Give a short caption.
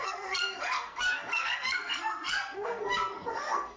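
A litter of 16-day-old puppies yipping, squeaking and whining, many short high-pitched cries overlapping without a break.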